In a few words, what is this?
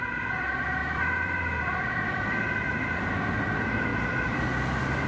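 ambulance siren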